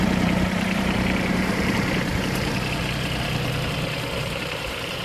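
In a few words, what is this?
tractor engine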